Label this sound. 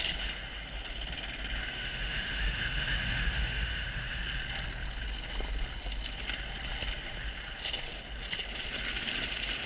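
motorcycle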